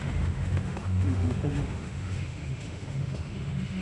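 Low steady rumble of wind on the phone's microphone as it is carried along an open road, with a faint voice for a moment about a second in.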